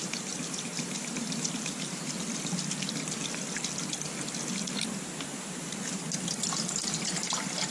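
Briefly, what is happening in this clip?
Water pouring steadily from a bottle into a cooking pot as a continuous trickle.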